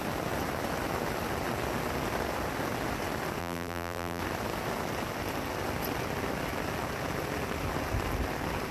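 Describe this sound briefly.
Heavy rain falling steadily on grass, plants and garden, a dense, even hiss of countless drops.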